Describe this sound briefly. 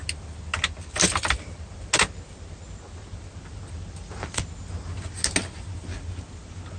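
Keys jingling and about half a dozen sharp clicks as the ignition key is handled and turned in a 2003 Chevy Suburban's ignition switch. No starter cranking or engine follows: the no-crank fault.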